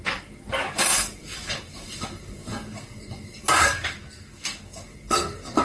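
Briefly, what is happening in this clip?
Scattered metallic clinks and knocks of a utensil against a stainless steel cooking pot.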